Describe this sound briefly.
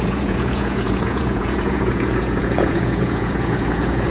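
Pot of rice simmering on the stove: a steady low bubbling hiss with a faint steady hum under it.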